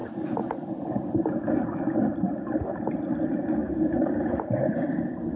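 Muffled underwater churning and bubbling of water stirred by a swimmer's strokes, with scattered short knocks.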